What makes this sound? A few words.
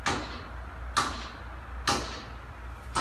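footsteps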